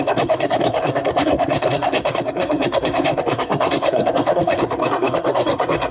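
A large metal coin scraping the coating off a scratch-off lottery ticket in rapid, even back-and-forth strokes.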